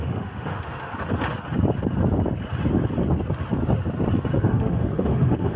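Wind buffeting the microphone: a loud, uneven low rumble with no steady pitch.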